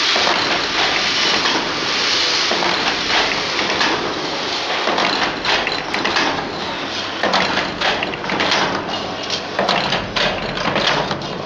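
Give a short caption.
Bucket-handle wire-forming machine running.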